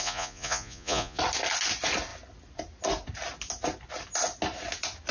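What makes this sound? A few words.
slime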